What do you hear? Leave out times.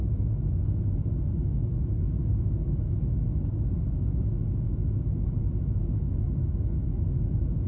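Steady low rumble of airliner cabin noise inside a Boeing 737-700 descending on approach: its CFM56-7 engines and the airflow over the fuselage, with a faint steady hum above the roar.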